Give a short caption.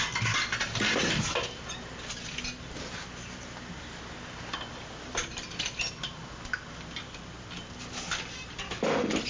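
Metal-on-metal clicks, clinks and scrapes from a modified car jack being fitted and cranked inside a steel bicycle U-lock.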